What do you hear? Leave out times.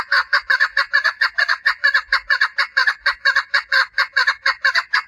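Female chukar partridge giving its mating call: a single note.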